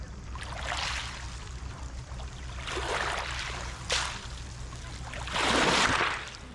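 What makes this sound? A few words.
waves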